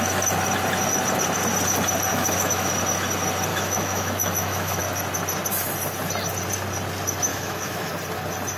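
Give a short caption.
Komatsu D31P crawler bulldozer's diesel engine running steadily under load while it pushes soil, with squealing from the steel tracks.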